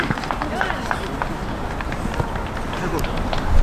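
Outdoor football pitch sound: faint voices of young players calling across the field, with scattered light knocks. A low rumble comes in near the end.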